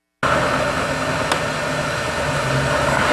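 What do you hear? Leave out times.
Coast Guard 47-foot motor lifeboat running hard through surf: a steady diesel engine drone under a rush of water and spray. It starts and cuts off abruptly.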